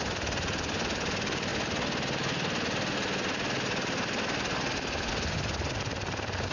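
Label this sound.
engine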